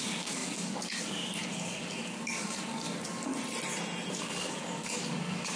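Wet hand-eating sounds of rice and dal: fingers squelching the food on the plate and the mouth smacking while chewing, with a few sharp clicks scattered through, over a low steady hum.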